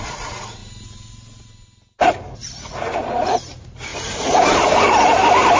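Small electric motor and gearbox of a scale RC crawler straining as its tyres churn in mud. The sound breaks off about two seconds in, comes back in short bursts, and in the last two seconds turns into a louder, steady, wavering whine.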